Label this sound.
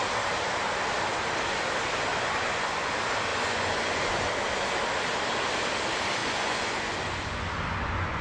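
freight train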